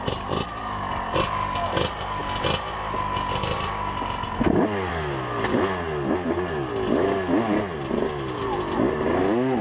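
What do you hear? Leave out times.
Dirt bike engine revving up and down over and over as it is ridden slowly over steep, rough forest ground, with frequent short knocks and clatter from the bike.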